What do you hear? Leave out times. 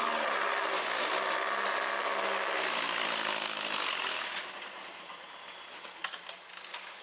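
Volkswagen-engined rail buggy revving in repeated bursts as it climbs, the engine note rising and falling in pitch.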